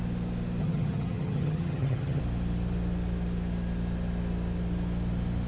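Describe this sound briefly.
The twin radial piston engines of a 1943-built Douglas DC-3 on short final approach, a steady, even drone.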